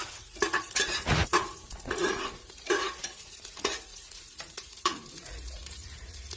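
A flat metal spatula scrapes and knocks against the bottom of a pressure cooker at irregular intervals while it stirs whole spices and chillies frying in hot oil. A light sizzle runs underneath.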